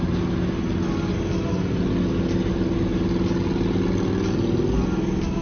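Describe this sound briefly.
A motor vehicle running steadily on the road: an engine drone with road rumble underneath and its pitch drifting slightly.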